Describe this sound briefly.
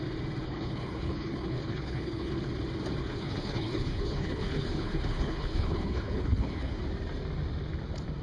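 Sailboat's engine running steadily as the boat motors under way.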